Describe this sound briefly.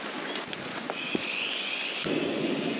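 Handheld butane gas torch.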